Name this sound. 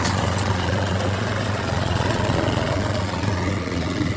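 tractor engine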